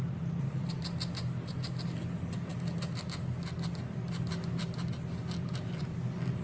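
Pencil scratching faintly on a black Kydex sheet in short strokes while marking eyelet positions. A low steady hum runs underneath.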